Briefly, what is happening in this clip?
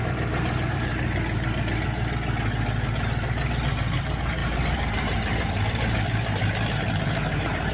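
Stock car's engine running loud and close.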